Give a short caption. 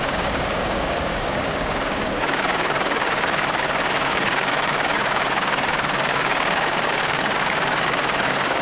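Steady rushing noise of a camera helicopter's rotor and engine mixed with wind.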